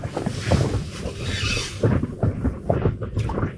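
Wind buffeting the microphone, an uneven rumble with swells of hiss, over many small irregular knocks.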